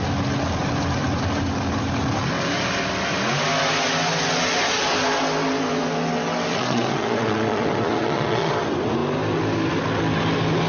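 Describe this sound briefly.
Two drag-race cars' engines run with a loud, steady low rumble while staged at the starting line.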